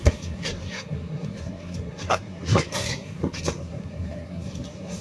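Handling noise: soft rustles and a scatter of light knocks and clicks, the sharpest about a quarter second in and again near three seconds in, over a low steady hum.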